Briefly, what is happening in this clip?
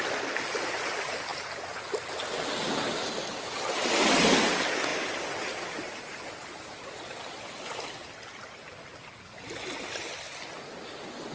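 Surf washing onto a beach.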